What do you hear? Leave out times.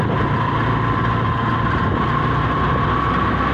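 Engine and road noise heard from inside an open-sided vehicle moving at speed: a steady low drone under a noisy rush.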